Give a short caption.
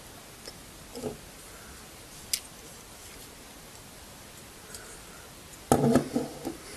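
Plastic Lego bricks being handled and pulled apart: scattered sharp clicks and light rattles.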